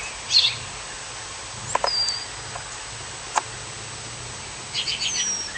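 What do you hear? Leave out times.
Backyard songbirds chirping and calling: many short high chirps in quick runs.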